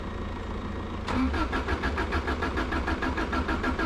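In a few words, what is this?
car engine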